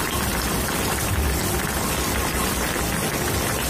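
Curry simmering in a steel pot, a faint steady bubbling with small scattered pops.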